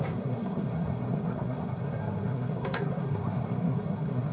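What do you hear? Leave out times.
Steady hum of a kitchen fan, with a few light clicks of a metal ladle tapping a stainless steel bowl as scum is skimmed from the simmering soup.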